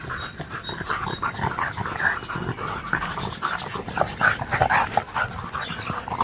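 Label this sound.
dog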